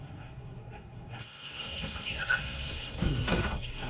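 City bus's compressed-air system letting out a sudden sharp hiss about one and a half seconds in, over the low hum of the bus. A heavy clunk with a rattle follows about three seconds in.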